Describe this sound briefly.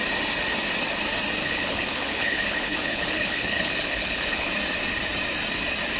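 Steady hiss from a laser pipe-welding machine as its head welds the seam of a rolled sheet-steel pipe, with a faint steady high tone.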